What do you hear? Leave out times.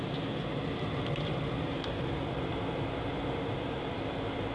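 Airliner cabin noise while taxiing: the steady rush and hum of the jet engines at taxi power and the cabin air.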